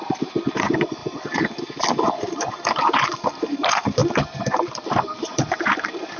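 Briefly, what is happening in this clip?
Clear plastic shrink wrap being torn and crumpled off a cardboard box of trading cards: a long run of irregular crackles and snaps.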